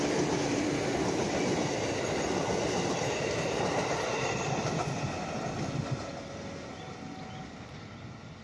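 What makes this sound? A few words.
train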